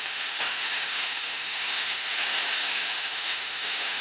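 Sliced potatoes sizzling steadily as they fry in melting butter in a skillet, with one light click about half a second in.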